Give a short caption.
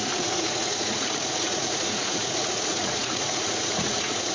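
Ryobi small offset printing press running at a steady pace, its rollers and sheet feeder making a continuous, even mechanical noise with no pauses.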